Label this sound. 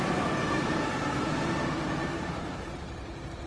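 fire truck siren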